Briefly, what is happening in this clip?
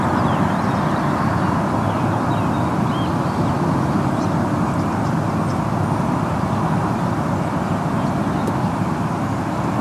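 Outdoor nature ambience: a steady, even rush of noise with faint, scattered bird calls.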